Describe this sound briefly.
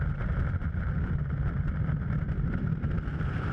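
Freefall wind rushing over the camera's microphone in a skydive: a loud, steady rush.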